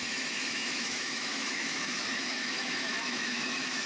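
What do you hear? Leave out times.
Horizontal band sawmill running steadily as its blade cuts lengthwise through a large log: a constant machine hum with a steady high whine.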